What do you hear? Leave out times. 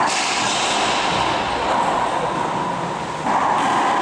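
Racquetball rally.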